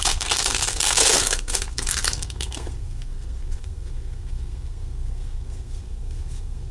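Foil wrapper of a baseball card pack being torn open and crinkled, loudest about a second in and stopping about two and a half seconds in. After that, only faint soft ticks as the stack of cards is handled.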